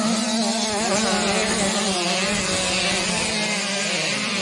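A field of 85 cc two-stroke motocross bikes revving together, many engine pitches rising and falling over one steadier low note that drops near the end.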